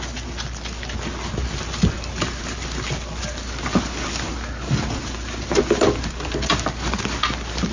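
Puppies shuffling and scrabbling in wood-shaving bedding as they nurse: scattered soft rustles and small clicks, with a brief cluster of louder scuffles about six seconds in.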